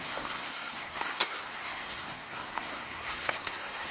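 Mountain bike rolling along a dirt trail: a steady rush of tyre and wind noise with a few sharp clicks and rattles from bumps, the loudest about one and a half seconds in.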